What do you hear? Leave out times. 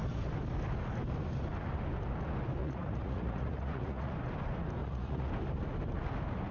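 Wind buffeting the microphone of a camera on a racing bicycle moving at speed: a steady, heavy rushing noise.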